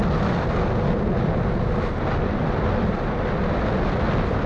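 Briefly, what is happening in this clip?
Wind buffeting the microphone of a Garmin VIRB action camera on a road bike rolling along asphalt at around 30 km/h, with tyre noise mixed in: a loud, steady rumble.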